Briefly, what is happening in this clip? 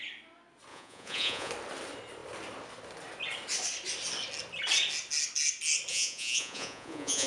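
Budgerigars flapping their wings in a wire-mesh aviary, with chirps and squawks from the flock.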